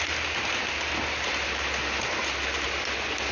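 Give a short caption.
HO scale model trains rolling on metal track: the wheels click irregularly over rail joints over a steady rolling hiss.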